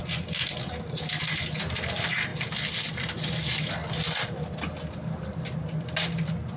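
Knife cutting an onion: irregular crisp clicks and scratchy crackles of the blade through the layers, densest about one and a half seconds in, then a few single clicks.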